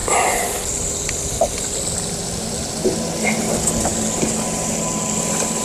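Gentle water sloshing and lapping around a snook held by the lip at the surface beside a small boat, with a few faint clicks and knocks.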